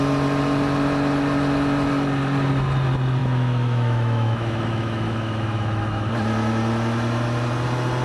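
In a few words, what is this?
motorcycle engine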